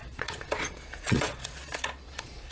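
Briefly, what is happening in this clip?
Hands handling the plastic housing of a Holzfforma G388 chainsaw and working a small black latch on its side: a run of plastic clicks and knocks.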